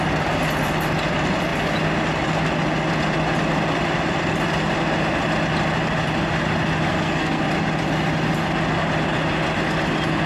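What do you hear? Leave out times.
A train running steadily and getting gradually louder.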